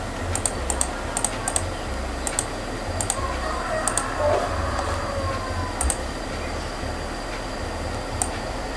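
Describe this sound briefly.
Computer mouse clicking irregularly, often in quick pairs, as Arabic letters are picked out one at a time on an on-screen keyboard. A steady low hum runs underneath.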